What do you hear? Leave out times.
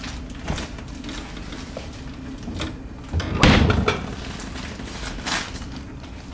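Rummaging and handling sounds in a dark kitchen: rustling and light clicks and knocks over a steady low hum.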